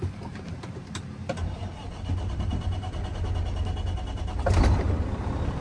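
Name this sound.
truck engine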